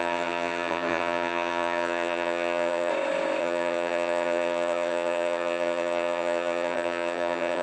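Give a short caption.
Radio-control Yak-12 model running on the bench: its sound module plays a simulated aircraft engine over the whir of the electric motor and spinning propeller.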